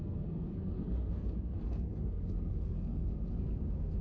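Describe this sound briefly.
Cabin noise of an Airbus A320 landing, heard by the wing.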